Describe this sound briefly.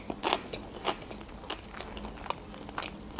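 Chewing a mouthful of sushi roll, with frequent sharp crunches and wet mouth clicks at an irregular pace.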